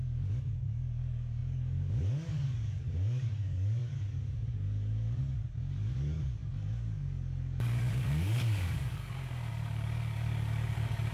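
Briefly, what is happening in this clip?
Kawasaki Z1000 SX inline-four engines with aftermarket slip-on exhausts, including Akrapovic cans, idling and blipped in short, sharp revs, the pitch climbing and dropping back each time. Several different bikes are heard one after another.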